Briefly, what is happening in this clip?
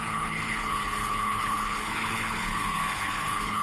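Snowmobile engine heard from on board.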